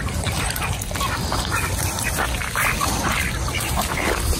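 Ducks quacking faintly now and then among a flock of foraging poultry.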